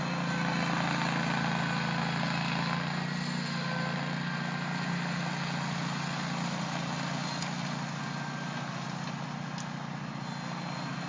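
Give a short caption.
Ventrac 4000-series compact tractor's air-cooled 31 hp gas engine running steadily under load as its front mower deck cuts through tall brush and grass.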